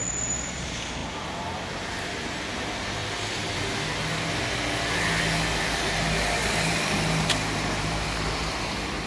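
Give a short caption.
City road traffic: cars driving by.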